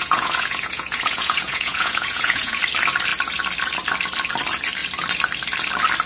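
Curry leaves sizzling and crackling in hot oil in an iron wok: a steady hiss dotted with many small pops.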